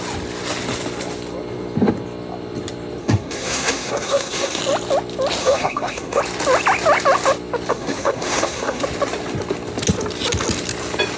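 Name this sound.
guinea pig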